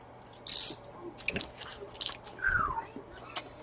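Mouth noises of someone eating or drinking: a short crunchy burst about two-thirds of a second in, then small clicks and smacks, and a brief falling vocal sound near three seconds.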